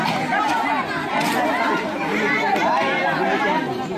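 Crowd chatter: many children and adults talking over one another at once, with no single voice standing out.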